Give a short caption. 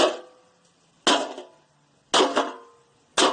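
A hammer strikes a metal folding chair's frame to break it apart.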